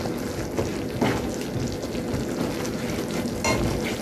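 Barbecue sauce sizzling and bubbling in a pan, a steady crackle, with two sharp knocks about a second in and again about three and a half seconds in.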